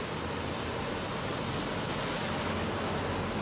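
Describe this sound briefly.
Steady hiss of heavy rain on a flooded city road, with vehicle tyres swishing through the standing water.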